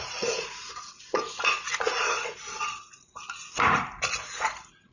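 A spatula stirring spice-coated beef and onions in a metal pressure cooker pot: irregular scrapes and knocks against the pot's side, with one sharper, louder knock about four seconds in.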